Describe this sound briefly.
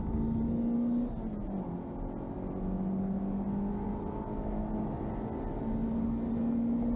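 Honda Civic's D16Z6 1.6-litre SOHC VTEC four-cylinder engine heard from inside the cabin under way on a race track.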